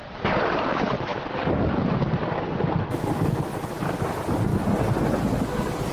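Thunderstorm: a sudden thunderclap about half a second in, followed by rolling thunder over steady rain.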